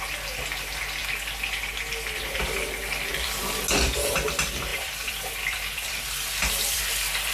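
Whole chicken frying slowly in hot oil in a pan, a steady sizzle. About four seconds in there is a sharp knock as the pan is taken by its handle and moved on the gas burner, and a smaller knock follows a couple of seconds later.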